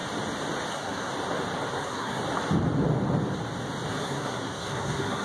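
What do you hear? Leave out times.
Heavy thunderstorm rain falling steadily.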